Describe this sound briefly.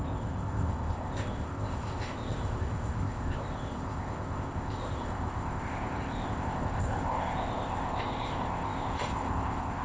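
Metal hand tools (a spark plug socket, extension and ratchet) clinking and clicking against metal while spark plugs are being removed from an engine.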